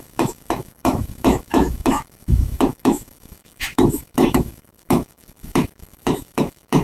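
Stylus writing on an interactive smart-board screen: a string of faint, irregular taps and short scrapes as the letters are formed, stopping near the end.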